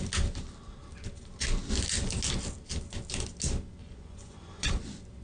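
Foil Pokémon booster pack wrapper crinkling and crackling in irregular clusters of small clicks as fingers pick at its sealed top edge: the pack is resisting being torn open.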